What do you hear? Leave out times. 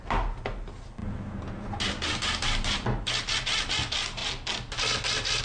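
Cordless drill-driver whirring in short runs as it drives the door trim panel's screws back in, between sharp clicks and knocks of the plastic panel being pressed onto the door.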